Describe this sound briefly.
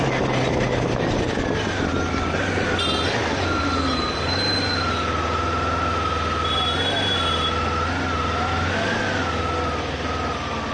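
Kawasaki Ninja 400 parallel-twin engine running at low speed in traffic.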